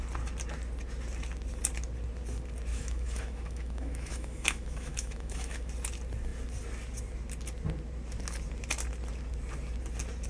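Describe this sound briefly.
Trading cards and a foil card pack being handled by hand: scattered crinkles, rustles and sharp little clicks and taps, with a steady low hum underneath.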